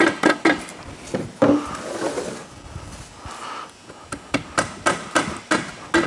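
Sharp clicks and knocks of hand tools and parts on the aluminium crankcase of a Polaris RZR 900 XP engine being taken apart. A few come in the first second, then a quicker run of about a dozen taps from about four seconds in.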